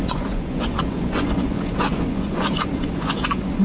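Close-miked chewing of a mouthful of rice and urap of cabbage and bean sprouts: many short, irregular wet mouth clicks and crunches, over a steady low hum.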